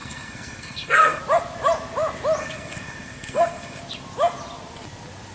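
A dog barking: a quick run of five short barks, the first the loudest, then two more single barks spaced about a second apart.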